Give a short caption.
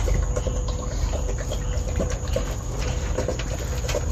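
A dog eating dry kibble from a stainless steel bowl: irregular crunching and chewing, with many short clicks of kibble against the metal bowl.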